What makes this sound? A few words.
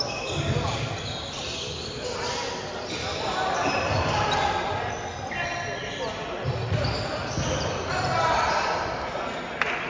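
basketball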